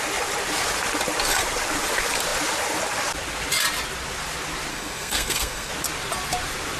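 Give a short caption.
Scattered metallic clicks and clinks of a folding metal twig stove being handled, with sticks knocked and placed into it, against a quiet forest background.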